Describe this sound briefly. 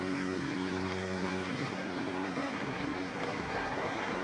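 Helicopter flying a short-haul rescue with a person hanging below it on a line.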